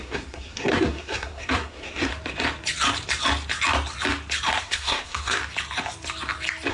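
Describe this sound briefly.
Hard ice cubes being bitten and chewed, a rapid, irregular run of sharp crunching cracks as the ice breaks between the teeth, over a low steady hum.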